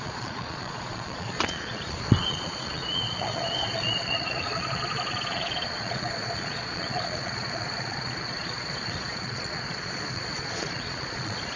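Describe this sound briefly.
Birds chirping in the background over a steady, high, thin insect-like drone.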